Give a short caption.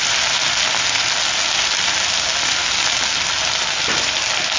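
Beef slices, potato slices and green beans sizzling on a non-stick grill pan: a steady frying hiss.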